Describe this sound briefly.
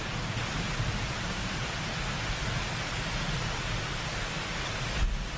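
Steady rain falling.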